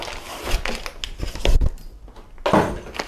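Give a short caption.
Clear plastic kit parts bags crinkling and rustling as they are handled and pulled out of the box.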